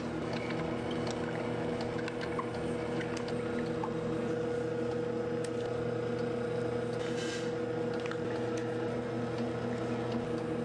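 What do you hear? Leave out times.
Steady motor hum of a kitchen machine running, with scattered clicks and knocks over it.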